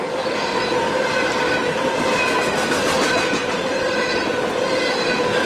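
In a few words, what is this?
freight train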